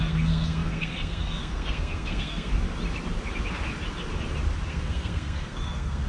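Small birds chirping in quick, irregular bursts over a low steady hum.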